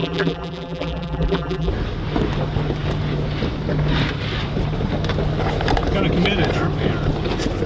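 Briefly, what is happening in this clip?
A 4x4's engine running at low speed, heard from inside the cab, with scattered knocks and rattles from the body and suspension as it crawls over a rough, rocky trail.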